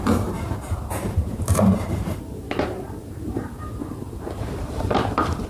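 A few sharp, separate knocks of a cleaver on a wooden chopping board, the loudest just under two seconds in. Later come a few lighter clicks as a plastic cooking-oil pouch is handled and poured into a wok.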